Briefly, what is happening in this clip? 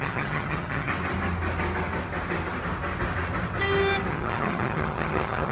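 Darjeeling Himalayan Railway narrow-gauge steam train running, heard from aboard while it hauls a heavy three-coach load: a steady rumble and rattle of wheels and coaches.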